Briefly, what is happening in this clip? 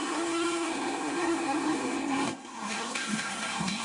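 Steam locomotive whistle sounding a chord in four blasts, long, long, short, long: the grade-crossing signal. A steady hiss of escaping steam runs underneath.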